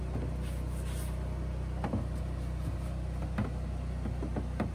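Steady low hum of a bin-washing trailer rig's engine running, with scattered knocks and clicks as the plastic wheelie bins are handled.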